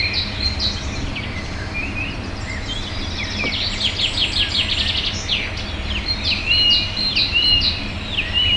ul. "Georgi Benkovski", Ribaritsa, Bulgaria - Birds singing in Ribaritsa
Early in the morning birds are singing in the village of Ribaritsa. Recorded with a Zoom H6 with the X/Z microphone.
Ловеч, Бългaрия